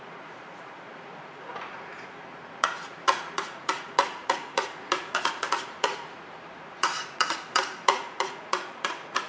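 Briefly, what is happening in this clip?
Metal teaspoon clinking against the inside of a stainless steel loaf mould as it spreads a thin layer of liquid jelly: one louder click.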